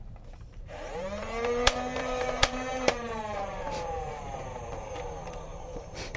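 Electric motor of a motorized foam-dart toy blaster spinning up with a quick rising whine, then slowly winding down with a falling pitch. Three sharp clicks come between about 2 and 3 seconds in.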